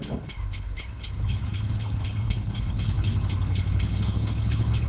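Railroad grade-crossing warning bell ringing rapidly, about five or six strokes a second, while the crossing gates rise after the train has cleared. From about one and a half seconds in, the low, steady engine rumble of a vehicle driving over the crossing grows loud.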